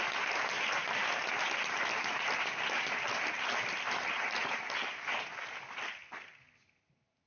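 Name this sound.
applause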